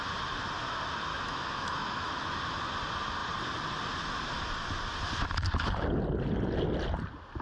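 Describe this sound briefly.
Heavy waterfall of a canyon stream swollen by rain, a steady rush of falling water.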